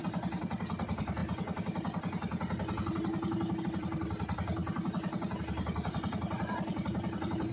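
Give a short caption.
Small outrigger fishing boat's engine running steadily at an even speed, an unbroken low drone, the boat under way.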